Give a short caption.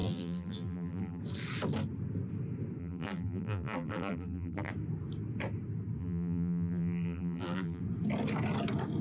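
Scattered clicks, knocks and short scrapes of a plastic oil drain container and tools being handled and set down on pavement, over a steady low rumble of highway traffic.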